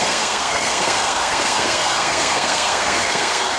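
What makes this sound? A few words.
passenger train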